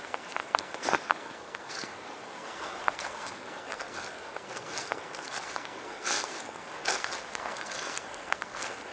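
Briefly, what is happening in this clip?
A person's footsteps, walking at an uneven pace with scattered, irregular steps.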